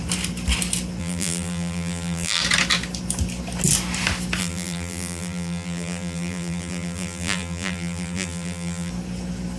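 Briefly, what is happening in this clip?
Scattered clicks, knocks and scrapes of metal air-rifle parts and a small screwdriver being handled while the air bottle is unscrewed from an AEA HP SS air rifle, over a steady low hum.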